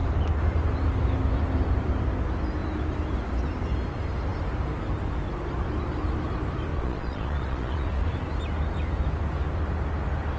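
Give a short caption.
Open-air rural ambience: a steady low rumble of distant engines, with faint humming tones that come and go and a few thin, high chirps.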